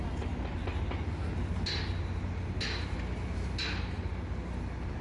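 Outdoor street ambience with a steady low rumble, and three short hissing swishes about a second apart near the middle.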